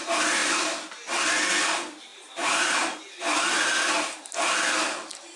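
Pencil drawing short lines on tracing paper: five scratchy strokes, about one a second.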